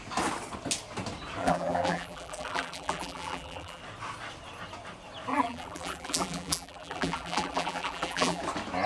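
A group of dogs playing rough: short yips and whines mixed with many quick clicks and scuffles of paws and claws on wooden decking.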